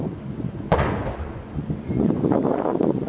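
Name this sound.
tank burst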